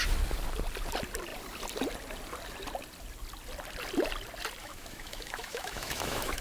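Water splashing and swirling as a hooked chub is played at the surface close by, with scattered small splashes and a short burst of splashing right at the start.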